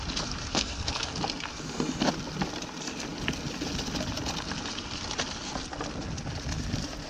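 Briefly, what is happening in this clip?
Mountain bike rolling down a dirt forest trail, its tyres crunching and crackling over dry fallen leaves.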